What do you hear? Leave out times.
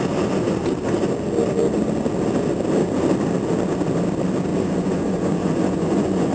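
Car engine and road noise heard from inside the cabin as the car pulls away from a standstill.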